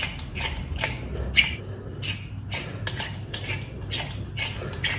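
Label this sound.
faucet scraping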